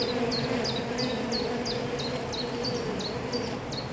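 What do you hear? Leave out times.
Honeybees buzzing at a hive entrance, a steady hum of many wingbeats that swells a little as bees fly in and out.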